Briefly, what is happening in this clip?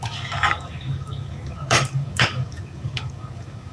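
A hand squishing raw shrimp through a thick wet batter in a ceramic bowl: faint, soft squelches now and then.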